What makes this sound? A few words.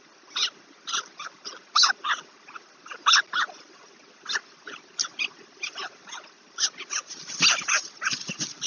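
stork chicks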